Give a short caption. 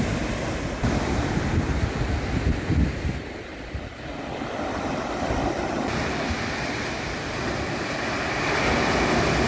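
Sea surf breaking and washing up on a beach, with wind gusting on the microphone.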